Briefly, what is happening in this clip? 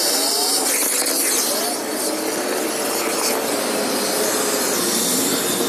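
Car wash vacuum hose with a long crevice nozzle sucking at a car's seat and floor carpet: a steady rushing hiss.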